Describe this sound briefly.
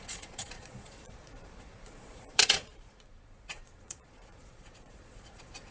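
Wrench work on the alternator bracket of a small-block Chevy: a string of irregular metallic clicks and clinks as the adjuster bolt is turned out.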